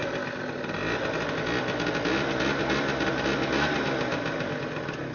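Small motor scooter engine pulling up to a lowered crossing barrier and running at low revs as it waits, its pitch dipping and rising as the throttle eases off.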